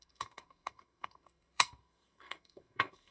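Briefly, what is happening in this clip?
Flush side cutters snipping the two wire leads of a freshly soldered electrolytic capacitor on a circuit board.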